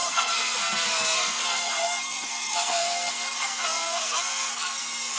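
Roomba robot vacuum running as it climbs a cardboard ramp: its motors whir steadily, with a whine that wavers up and down in pitch.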